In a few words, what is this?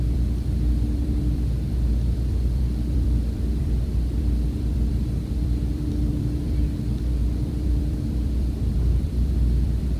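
room tone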